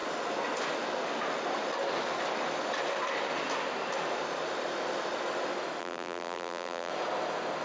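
Compact excavator running while it digs broken pavement and dirt, with about six sharp knocks and scrapes of the bucket and a hand shovel in the first half, then a steadier run as the boom lifts.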